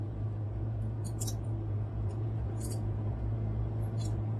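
A few faint clicks and taps of plastic parts as a large transforming robot figure is handled and turned over, over a low steady hum.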